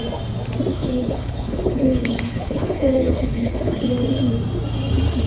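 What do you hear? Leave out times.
Several domestic pigeons cooing at once, their low calls overlapping without a break.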